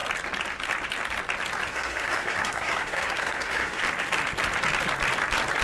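Applause: many hands clapping at once, a steady dense patter that grows slightly louder toward the end.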